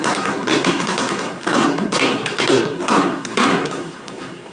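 Children stamping and prancing their feet on a hard gym floor: a quick, irregular run of thumps and taps that stops about three and a half seconds in.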